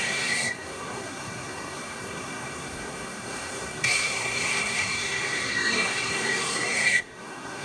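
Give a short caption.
CAMaster 508 ATC CNC router spindle running and its bit routing plywood under a brush dust shoe. There are three cutting passes with a high-pitched whine and rasp over steady machine and dust-extraction noise.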